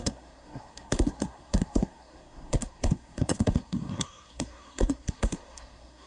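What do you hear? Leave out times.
Computer keyboard typing: several quick bursts of keystrokes, with short pauses between them.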